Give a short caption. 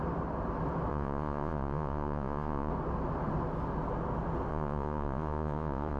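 Steady cabin noise of an Airbus A320 in flight, heard inside the cabin at a window seat beside the wing: engine and airflow noise with a faint steady hum, and a few faint clicks.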